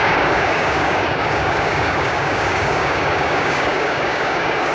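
A loud, steady roar with a low rumble underneath, sounding like engines droning. It keeps going without a break.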